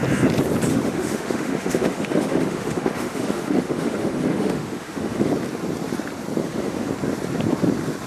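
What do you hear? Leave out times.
Gusty wind rumbling on the microphone outdoors.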